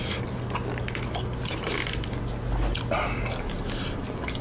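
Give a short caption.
Close-up chewing and biting of chewy tteokbokki rice cakes and glass noodles, with scattered wet mouth clicks and a few sharp clicks. A steady low hum runs underneath.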